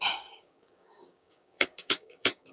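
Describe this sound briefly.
Fingers picking at the sealed tab of a cardboard box.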